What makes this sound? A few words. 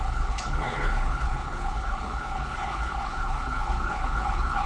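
siren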